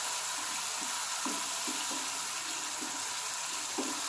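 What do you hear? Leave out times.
Green chillies frying in thick masala in a non-stick pan, a steady sizzle.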